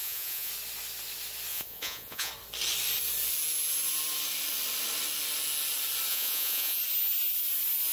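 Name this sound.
angle grinder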